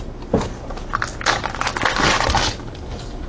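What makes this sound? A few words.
card handling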